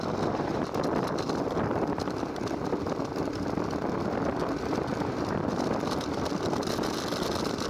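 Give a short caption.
Modified electric micro scooter being ridden along a road: steady, loud running noise of its electric motor, geared drive and small wheels on tarmac, with wind on the microphone.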